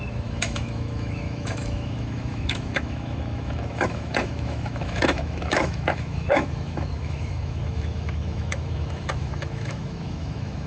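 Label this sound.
metal clinks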